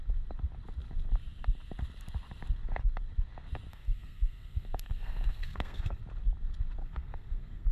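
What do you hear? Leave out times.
Mountain bike rolling over a rough dirt trail: a steady low rumble under many sharp knocks and rattles as the tyres, frame and chain hit bumps.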